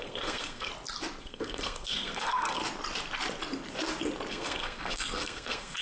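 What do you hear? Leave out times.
Close-miked chewing of juicy fruit, red grapes and blood orange segments.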